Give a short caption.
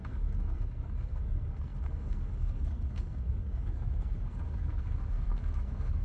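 Vehicle driving slowly, heard from inside the cab: a steady low rumble of engine and tyres, with a few faint knocks and rattles.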